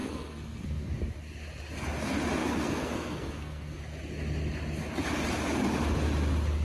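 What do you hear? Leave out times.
Small waves breaking and washing up onto a sandy beach.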